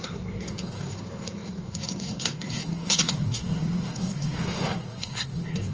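Kitchen knife cutting along the back of a small tilapia on a wooden chopping block: a few short sharp crunches and clicks as the blade goes through scales and bone, with a longer scrape about four and a half seconds in, over a low steady hum.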